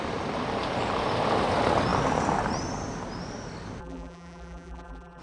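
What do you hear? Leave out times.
A classic car driving past.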